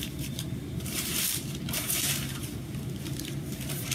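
Paper pages of a Bible being turned and rustled, a few soft crinkling sounds, over a faint steady low hum.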